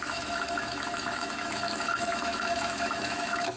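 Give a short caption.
Red wine bubbling and churning in a glass lab beaker under a laboratory stirring apparatus.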